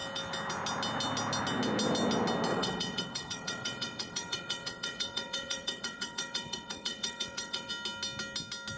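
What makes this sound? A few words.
train horn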